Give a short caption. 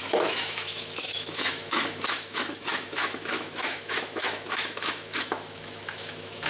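Hand-turned salt and pepper mill grinding.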